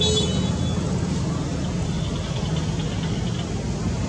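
Steady low rumble of a motor vehicle's engine running nearby. A short high squeak is heard about a quarter second in.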